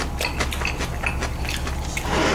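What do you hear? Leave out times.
Two people eating noodles and pork cutlet: chewing.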